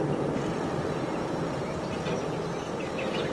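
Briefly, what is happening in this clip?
Steady low engine drone heard from a distance across the water.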